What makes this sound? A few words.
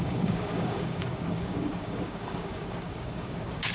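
sound effects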